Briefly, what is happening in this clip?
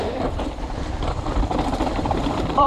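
Mountain bike rolling fast down a dirt and gravel trail: steady tyre roar and rattling over the rough surface, mixed with wind rushing over the action camera's microphone, with a few sharp knocks from bumps.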